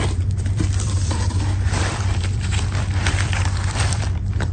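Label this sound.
packing paper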